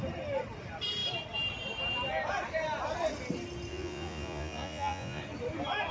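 Busy street noise: a crowd of people talking, with traffic running. Vehicle horns sound briefly: a high-pitched one about a second in, then a lower one starting about three and a half seconds in and held for about a second and a half.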